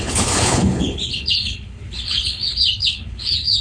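Baby chicks peeping over and over, a run of short, falling high peeps several times a second, with a brief rustling noise in the first second.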